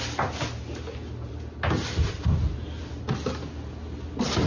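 Cardboard boxes and packaging handled and moved on a counter: rustling with several knocks, the loudest about halfway through.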